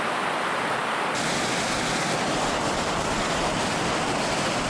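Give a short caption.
Steady rush of water pouring over a reservoir weir, a dense even roar of falling and churning water.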